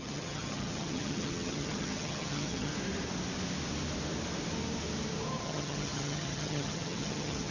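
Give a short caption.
Steady rush of water in a boat dark ride's channel and cascades, a constant loud hiss with faint snatches of voices underneath.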